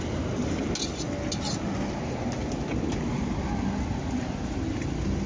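Steady low rumble of street traffic, with a few light clinks of kitchen utensils or bottles between one and two seconds in.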